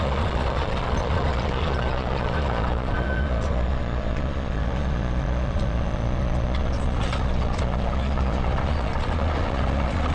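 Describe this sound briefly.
Wirtgen W2000 cold milling machine's diesel engine running steadily as it travels on its crawler tracks.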